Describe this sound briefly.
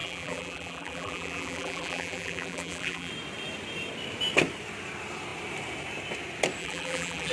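Steady traffic noise with two sharp clicks.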